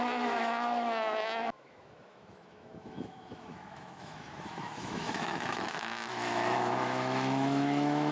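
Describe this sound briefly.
Rally car engines at full throttle: a Ford Fiesta RS WRC's turbocharged four-cylinder revs hard through a corner and holds high revs.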